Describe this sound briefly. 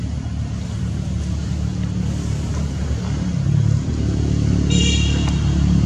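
A motor running with a steady low hum.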